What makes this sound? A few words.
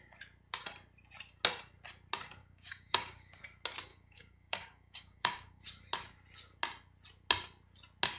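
CDs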